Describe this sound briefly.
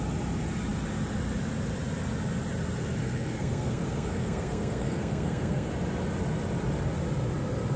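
Caterpillar XQ1475 generator set running steadily during a load test.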